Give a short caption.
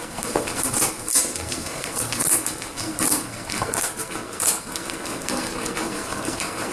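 Guinea pigs gnawing and chewing raw pumpkin flesh: irregular clusters of crisp crunching bites and clicks, with a few quieter stretches between the clusters.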